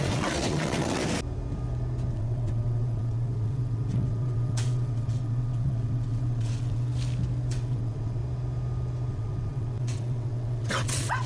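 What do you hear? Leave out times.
Pickup truck engine idling with a steady low hum.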